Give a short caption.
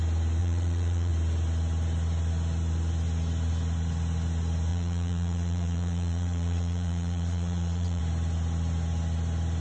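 Single-engine Piper PA-28's piston engine and propeller running at steady high power during the climb after take-off, a loud, even drone heard inside the cabin.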